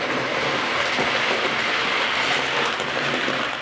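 00 gauge model train running past close by: a steady rattle of the motor and wheels on the track, with a few sharp clicks near the end as the wheels cross rail joints.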